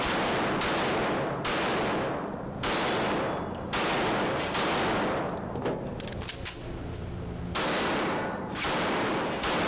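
Pistol shots fired in quick strings during a practical shooting stage, each blast very loud and echoing in an enclosed indoor range. A lull with only small clicks and knocks comes about two-thirds of the way through, then the shooting resumes.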